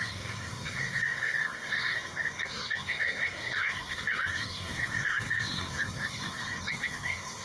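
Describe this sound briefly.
Many bee-eaters calling together at a nesting colony: short, rolling chirps, densely overlapping and repeated throughout.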